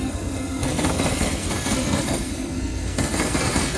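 Canadian Pacific freight train passing close by: a steady low rumble of its diesel locomotives' engines and the covered hopper cars rolling over the rails.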